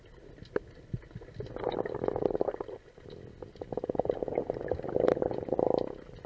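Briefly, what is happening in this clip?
Underwater bubbling and gurgling water noise heard through a diving camera's housing, coming in bursts over a low rumble, as the diver moves up through the water.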